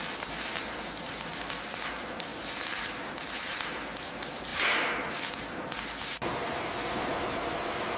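Electric arc welding crackling and hissing with spatter, with a louder flare about four and a half seconds in. About six seconds in it cuts sharply to a steadier machine noise.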